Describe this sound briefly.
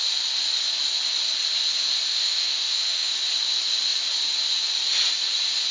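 Steady high hiss at an even level.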